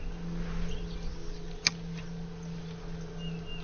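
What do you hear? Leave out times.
A steady low hum runs throughout, with wind rumbling on the microphone.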